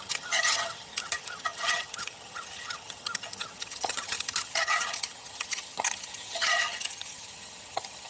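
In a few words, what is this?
frying eggs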